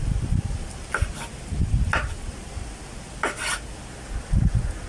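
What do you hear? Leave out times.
A kitchen knife slicing wild mushrooms on a wooden cutting board: several short, irregularly spaced cuts, the blade tapping the board with each stroke.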